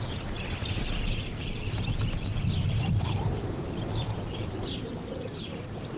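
Small birds chirping: many short, high chirps over a steady hiss, with a low rumble that swells and fades in the middle.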